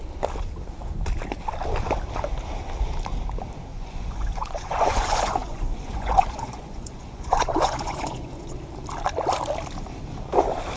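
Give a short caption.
Wind rumbling on the microphone, with a series of short, irregular splashes and sloshes of water.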